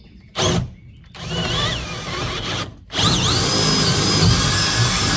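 Cordless drill boring a hole through a wooden coop wall. A short blip about half a second in, then a run of about a second and a half with a rising whine. After a brief pause comes a longer, steady run of about three seconds.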